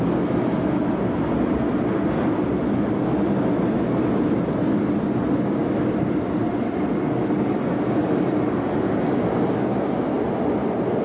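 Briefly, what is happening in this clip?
An MTR metro train running through the station without stopping, a steady rumble of wheels and traction heard behind the platform screen doors.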